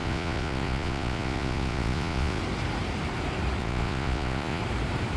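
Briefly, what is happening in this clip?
Water pouring over a concrete weir and churning in the pool and channel below: a steady rushing roar, the weir running high with runoff from a recent rainstorm.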